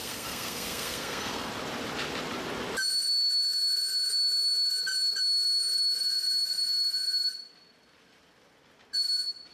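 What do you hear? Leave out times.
Live-steam miniature ride-on locomotive modelled on Alishan Shay No. 14.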